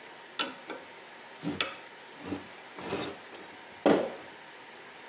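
Handling noises on a wooden workbench as a grease fitting is threaded into a steel control arm: several light clicks and knocks of metal tools and parts, then a louder knock with a short ring about four seconds in.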